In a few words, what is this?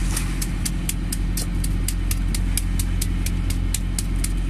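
fish scaling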